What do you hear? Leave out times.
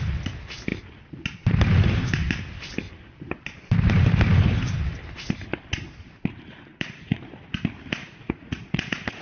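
Aerial fireworks going off.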